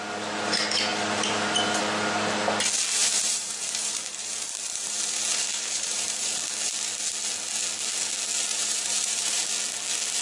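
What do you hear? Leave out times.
Stick-welding arc crackling and hissing steadily from an Esab 215ic welder burning a 3/32 electrode on steel.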